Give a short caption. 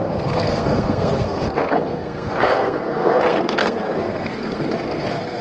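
Skateboard wheels rolling over rough asphalt, a continuous gritty rumble, with scattered sharp clicks and knocks through it.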